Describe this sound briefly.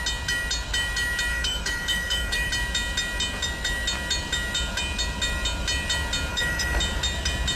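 CSX diesel freight locomotive approaching slowly, its engine a steady low rumble.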